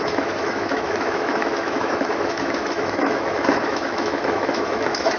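Air-blown lottery draw machine running: numbered plastic balls tumble and clatter against the walls of its clear chamber in a steady, dense rattle over the whir of its blower.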